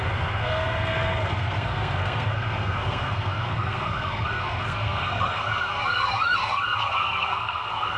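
An emergency vehicle siren yelping, its pitch sweeping quickly up and down about three times a second, over a deep rumble that fades about halfway through. A second, higher siren joins about five and a half seconds in.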